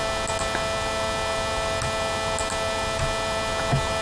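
Steady electrical hum made of several fixed tones, with about half a dozen sharp computer mouse clicks spread through it, some in quick pairs.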